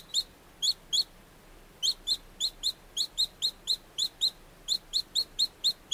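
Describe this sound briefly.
Baby chicks peeping.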